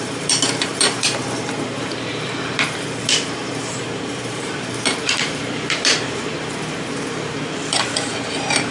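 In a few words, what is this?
spoon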